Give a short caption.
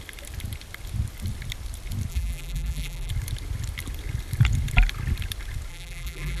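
Muffled underwater rumble of water moving against a camera in its waterproof housing.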